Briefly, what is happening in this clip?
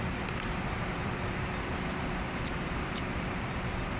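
Running inclined belt conveyor for cement sacks: a steady machinery drone with a constant hum.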